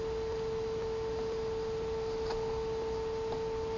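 A steady whine: one pure unchanging tone with a fainter higher overtone, over a constant background hiss.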